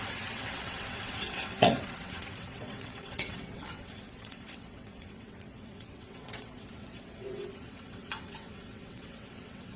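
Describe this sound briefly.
Thin rava dosa batter hitting a hot nonstick tawa.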